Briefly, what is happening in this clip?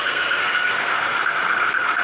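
MTH Premier ALCo PA model diesel locomotives pulling an express reefer and passenger cars past on an O-gauge layout.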